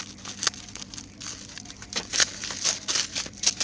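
Plastic bubble wrap crinkling and rustling in irregular crackly bursts as a box is pulled out of it, getting busier about halfway through and loudest near the end.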